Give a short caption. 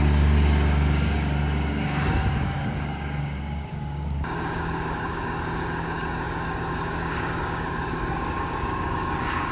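Fire trucks' diesel engines idling, in several cuts.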